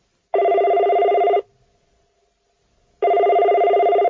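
Telephone ringing twice, each ring about a second long with a fast warbling trill, the two rings about a second and a half apart.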